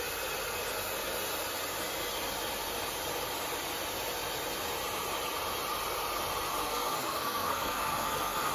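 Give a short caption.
Handheld hair dryer running steadily, blowing hot air onto the iced-up evaporator coil of a split-type air conditioner to melt the ice.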